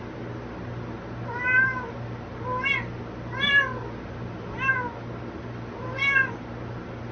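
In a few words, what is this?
cat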